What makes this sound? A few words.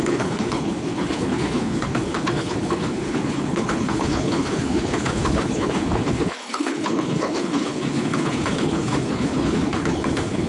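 train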